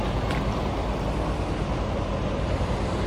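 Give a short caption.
Street-sweeper truck's diesel engine running steadily at idle.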